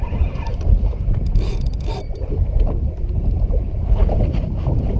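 Wind buffeting the microphone and sea water slapping a small boat's hull, with light clicking from a spinning reel being cranked.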